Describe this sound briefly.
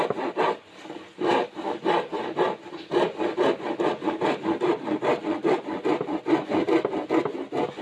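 Handsaw ripping a thin wooden board lengthwise, a fast run of back-and-forth rasping strokes.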